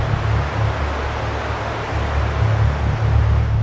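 Beach ambience: a steady rush of wind and sea surf, with a fluctuating low rumble of wind buffeting the microphone.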